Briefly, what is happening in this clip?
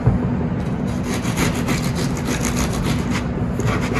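Serrated knife sawing back and forth through a baked apple strudel, its thin, crisp pastry crust crackling and shattering in rapid, repeated rasping strokes as the blade works down to the wooden cutting board.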